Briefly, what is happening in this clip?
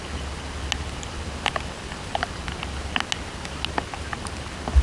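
Scattered raindrops tapping close to the microphone: irregular sharp ticks, a few stronger than the rest, over a faint low rumble.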